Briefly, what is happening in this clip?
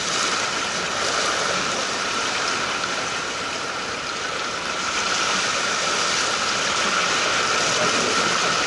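Small ocean waves washing and splashing against shoreline rocks, coming in surges.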